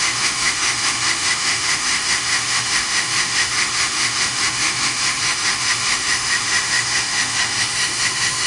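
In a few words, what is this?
toy motor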